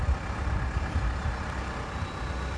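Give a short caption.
Vehicle engine running at low revs: a steady low rumble.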